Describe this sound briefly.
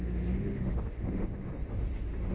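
Jeep Wrangler on 35-inch tyres crawling over rocks: the engine running steadily under load.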